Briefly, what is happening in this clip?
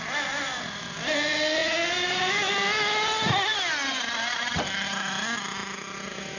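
Small nitro engine of a radio-controlled monster truck running and revving up and down as it is driven, its pitch rising and falling again and again.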